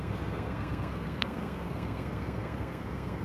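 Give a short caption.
Steady low hum of an idling engine, with a few sharp clicks scattered through it.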